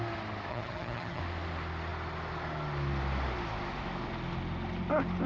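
Small 1950s Johnson two-stroke outboard motor running as the inflatable dinghy it pushes passes close by. Its engine note shifts in pitch a few times as the boat turns.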